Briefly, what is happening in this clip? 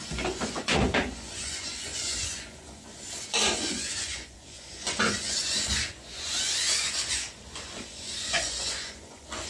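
Handling sounds: a few sharp knocks and clatters.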